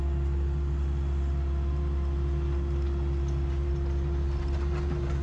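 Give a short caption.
Excavator's diesel engine and hydraulics running steadily, with a constant whine over the low engine hum.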